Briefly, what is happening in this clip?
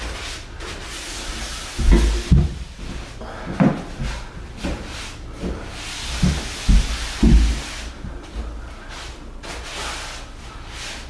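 Block brush for water-based finish rubbing across a sanded wood floor, spreading the finish in repeated swishing strokes. Scattered knocks and thumps come in between the strokes.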